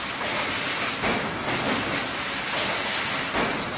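Car body-panel stamping press line running: a continuous loud machine din with repeated metallic clanks, roughly every half second to a second.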